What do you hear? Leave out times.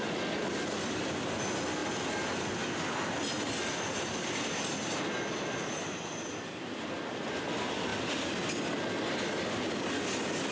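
Loaded double-stack container well cars rolling past close by: a steady loud rumble of steel wheels on rail with clicking over the joints.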